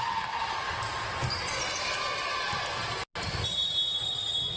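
Gymnasium noise during a volleyball match: the ball thudding in play over the steady murmur of the hall and crowd. The sound cuts out for an instant about three seconds in.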